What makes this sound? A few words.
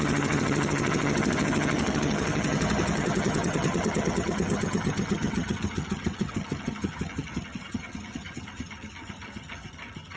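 diesel generator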